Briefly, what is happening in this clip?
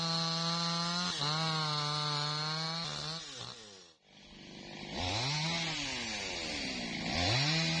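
MAESTRO petrol chainsaw at full throttle cutting through a teak log.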